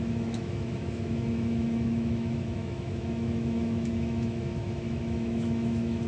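Inside a moving passenger train carriage: a steady low rumble with a constant droning hum from the train.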